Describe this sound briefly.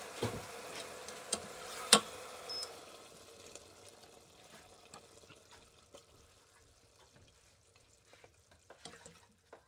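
Spoons and a plate clattering and scraping against a stainless steel cooking pot and dishes, in scattered sharp knocks, as food is scraped into the pot and served.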